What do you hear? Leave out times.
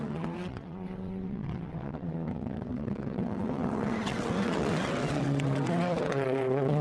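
Rallycross Supercars racing flat out, several engines at once revving high and falling back through gear changes, with tyres skidding.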